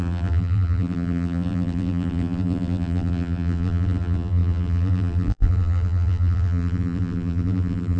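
Motorcycle engine running under way. Its note dips and picks up again about half a second in, then climbs slowly as the bike gathers speed. The sound drops out for an instant about five and a half seconds in, then the engine runs on steady.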